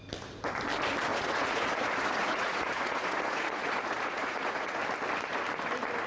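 Audience applause that breaks out suddenly just under half a second in: dense, steady clapping that eases slightly near the end.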